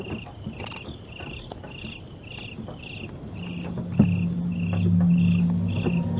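Crickets chirping in an even train, about two chirps a second. About halfway through a low steady drone comes in and slowly grows louder under them.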